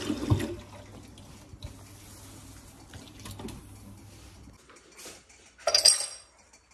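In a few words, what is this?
dishes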